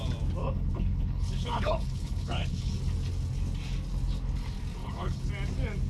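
Charter fishing boat's engine running at a steady low drone, with indistinct voices of people on deck over it.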